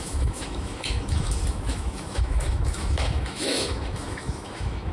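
Close-miked eating sounds: chewing and squishing of food eaten by hand, with a few short sharp mouth noises about a second in and twice around three seconds in, over irregular low thuds.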